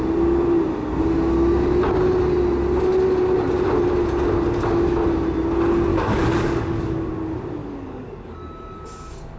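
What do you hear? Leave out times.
Mack MR front-loader garbage truck with a McNeilus Atlantic body, its engine held at raised revs to drive the hydraulics, with a steady whine while the forks hold a dumpster tipped over the cab.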